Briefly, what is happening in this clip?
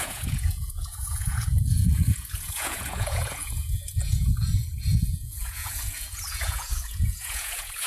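Shallow muddy paddy water splashing and sloshing in irregular surges as bamboo polo fish traps are pushed down into it and hands grope inside them for fish.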